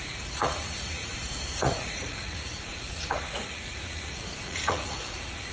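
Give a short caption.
Kitchen knife cutting down onto a wooden chopping board.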